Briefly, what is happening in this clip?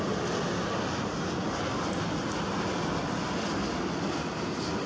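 Boeing 787-10 airliner's jet engines on final approach.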